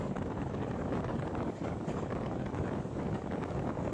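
Wind rushing over the microphone of a phone held at a moving train's window, over the steady running rumble of the train.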